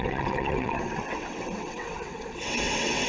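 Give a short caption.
Scuba diver breathing through a regulator, heard underwater.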